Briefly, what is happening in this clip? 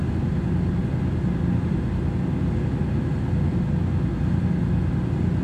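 Steady low machinery hum aboard a moored tanker, an even drone with a few fixed tones that never changes in level.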